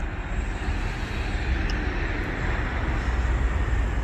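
Steady low outdoor rumble and hiss, growing slightly louder after the first second or so, with no alarm tones.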